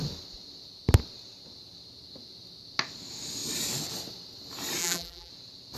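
Pencil scratching along a plastic ruler as a line is drawn on paper, in two soft strokes, with a sharp knock about half a second in and a couple of light clicks as the ruler is handled.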